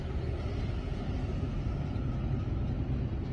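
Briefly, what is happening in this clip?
Diesel tractor-trailer engines idling steadily in a queue, a low even rumble.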